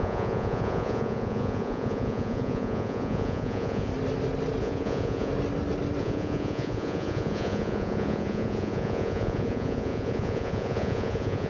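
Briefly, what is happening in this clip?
Porsche's engine heard from inside the cabin at racing speed over steady road and wind noise.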